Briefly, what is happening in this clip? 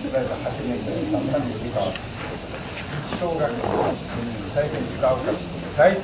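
A steady, high-pitched insect chorus drones without a break, with faint, indistinct voices of adults and children talking beneath it.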